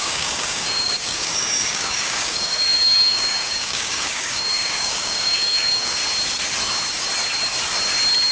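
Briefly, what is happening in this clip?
CNC machine's router spindle running steadily with a constant high whine, its bit cutting through 3/4-inch plywood with a continuous hiss.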